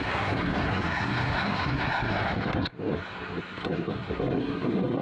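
Wind buffeting the microphone of a camera riding along on a moving bicycle, a rough, fluttering rush. About two and a half seconds in it breaks off with a short click and then picks up again.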